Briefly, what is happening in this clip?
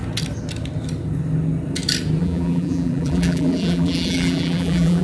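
Die-cast Tomica Toyota Crown toy car handled, set down and pushed to roll across a hard floor: a scattering of small sharp clicks and taps over a steady low hum.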